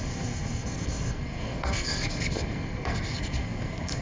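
Chalk scratching faintly on a chalkboard as a diagram is drawn, with two short, sharp taps a little over a second apart.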